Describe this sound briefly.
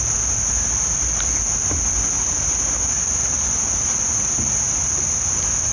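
Continuous high-pitched insect chorus of summer crickets or cicadas, steady throughout, over a low rumble.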